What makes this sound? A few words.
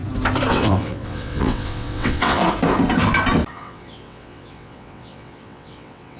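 coffee machine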